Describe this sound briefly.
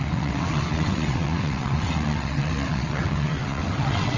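Several motocross bikes racing around a dirt track, their engines blending into a steady, loud drone.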